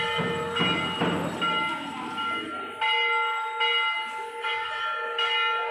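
A temple bell being struck again and again, each strike ringing on over the last; from about three seconds in it is struck roughly once every 0.8 seconds.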